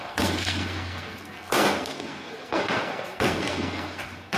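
Rifle shots: about five sharp reports of differing loudness, the loudest nearly two seconds in, each trailing off in a short echo.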